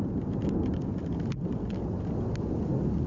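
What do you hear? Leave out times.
Rolling thunder rumbling low.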